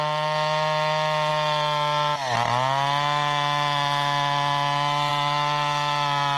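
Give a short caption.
Stihl two-stroke chainsaw cutting through a felled sonokeling (Indonesian rosewood) log at high revs, a steady high engine whine.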